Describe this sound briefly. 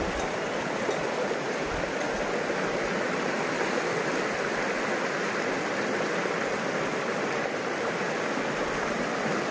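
Shallow, stony mountain river rushing steadily over rocks, a constant even wash of water noise.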